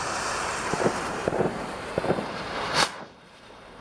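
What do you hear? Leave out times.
Colored smoke fireworks (Cannon Mammoth Smoke) going off.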